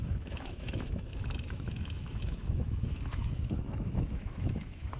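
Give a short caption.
Wind buffeting the microphone while a mountain bike is ridden fast over a dirt track, a loud low rumble, with scattered clicks and rattles from the tyres and bike on the rough ground.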